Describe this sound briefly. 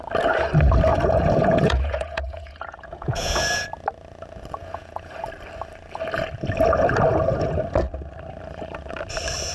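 A scuba diver breathing underwater through a regulator.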